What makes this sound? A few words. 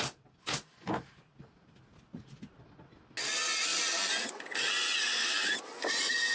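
nail gun and drill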